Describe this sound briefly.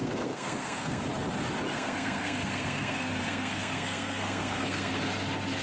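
The 61-horsepower four-cylinder turbo diesel of a 2008 John Deere 317 skid steer loader, running steadily as the machine is driven around.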